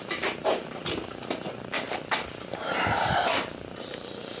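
Handling noise from steel mini-tub frame rails being picked up and moved: faint scattered knocks and shuffling, with a soft rustle building about three seconds in and ending in a slightly louder knock.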